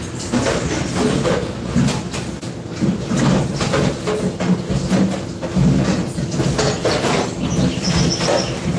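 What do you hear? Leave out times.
Okras being washed by hand in a stainless steel kitchen sink: irregular knocks, rattles and splashes throughout.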